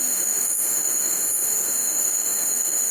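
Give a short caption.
Crickets trilling in a steady, unbroken high-pitched chorus over an even insect hiss.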